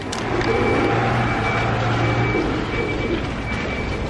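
Outdoor street traffic: a vehicle engine's low, steady hum that fades out about two and a half seconds in, with a thin high tone coming and going over the noise.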